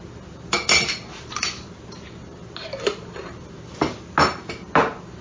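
Kitchen utensils and dishes clinking and knocking on a countertop as they are set down and handled: a handful of separate sharp clinks and taps, some briefly ringing, the loudest about four seconds in.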